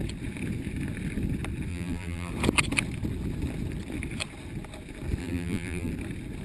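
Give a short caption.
Mountain bike ridden down a snowy, bumpy forest trail, heard from the rider's camera: a steady low rumble of wind on the microphone and tyres over snow, with occasional sharp clicks and knocks from the bike over bumps.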